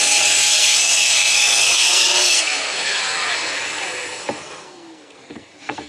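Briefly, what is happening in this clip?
A table saw rips a sheet of plywood with a steady motor tone.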